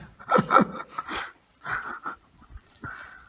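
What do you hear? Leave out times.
People's short, breathy sounds: a few quick breaths and faint voice fragments, with gaps of near silence between them.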